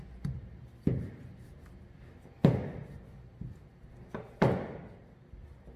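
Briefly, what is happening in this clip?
Wooden rolling pin knocking on a countertop while dough is rolled out thin.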